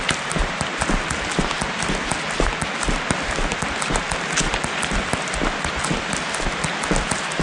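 Footsteps crunching on a gravel trail: many sharp, irregular crunches over a steady rushing hiss.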